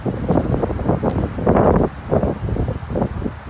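Wind buffeting a phone's microphone in irregular gusts, mostly a low rumble.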